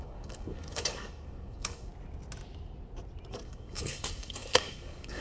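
Pencil scratching short layout marks on a pine 2x4 wall plate: a few quick strokes about half a second in and a cluster about three and a half seconds in, with a couple of light clicks between them.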